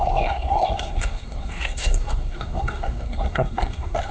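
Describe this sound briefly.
Baby macaque eating a peeled orange: wet chewing and lip-smacking clicks.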